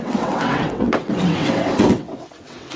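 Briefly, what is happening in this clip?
Drawers and cabinet doors being opened and shut while someone rummages through them: several sharp knocks among stretches of rustling and clatter.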